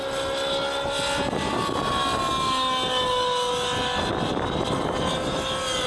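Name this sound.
RC helicopter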